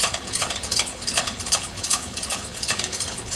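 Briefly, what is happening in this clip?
Water splashing and trickling from small garden fountains, an irregular patter of drops over a steady hiss.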